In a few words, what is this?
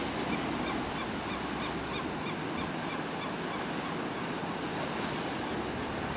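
ocean surf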